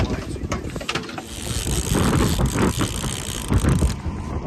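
Fishing reel being cranked to bring in a hooked salmon, its gears and clicker making quick ratcheting clicks.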